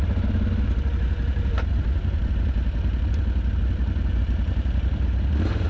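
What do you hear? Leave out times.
ATV engines running at low revs with a steady low rumble.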